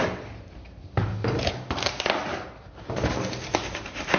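White foam packing sleeves being pulled and slid off the legs of a chair's star base: repeated rustling, scraping handling noise in several bouts, with a sharp knock near the end.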